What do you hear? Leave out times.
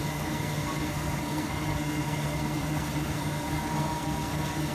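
Havesino DFQ3500 kraft paper slitter rewinder running at speed: the paper web runs over the steel rollers and through the circular slitting knives.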